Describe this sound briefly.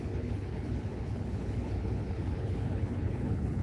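HP desktop computer running as it boots, its fans giving a steady low hum.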